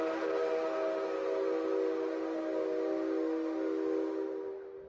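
A C57 steam locomotive's whistle blowing one long blast: a chord of several steady tones over a hiss. It stops about four and a half seconds in and fades out in echo through the large hall.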